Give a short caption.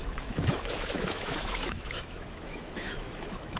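Cold river water rushing and splashing right at the microphone as a person sits in the current and splashes water over his face, with uneven surges and splashes.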